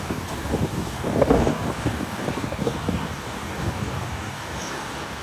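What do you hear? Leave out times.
Steady city road traffic: cars and trucks running past.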